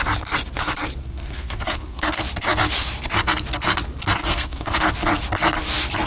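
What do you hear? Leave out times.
Quill pen writing on paper: quick, irregular scratching strokes of the nib, in runs broken by brief pauses.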